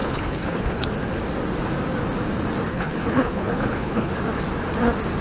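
Honey bees buzzing in an open hive box, a faint steady hum with a few small ticks.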